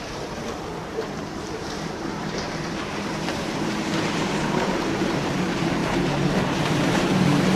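Powerboat's outboard engines running at speed with a steady note, growing louder as the boat comes close, over the hiss of its wake and spray.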